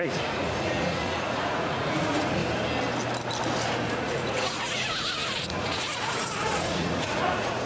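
Zipper on an inflatable bubble tent's vestibule door being pulled open, over steady hall noise with background voices.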